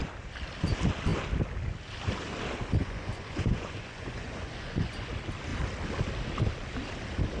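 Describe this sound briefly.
Wind buffeting the microphone in irregular low thumps over a steady wash of small sea waves.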